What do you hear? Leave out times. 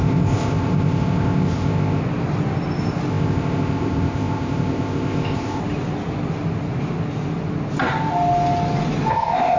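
Cabin sound of a Metro Cammell M-train slowing into a station: a steady rumble with a motor whine that falls gently in pitch.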